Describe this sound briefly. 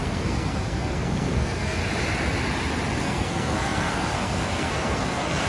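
Ocean surf breaking and washing up a sandy beach, with wind buffeting the phone's microphone in a low rumble.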